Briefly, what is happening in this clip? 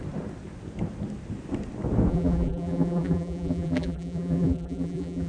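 Thunder over a heavy downpour.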